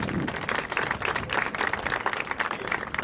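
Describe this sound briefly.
Stadium audience applauding.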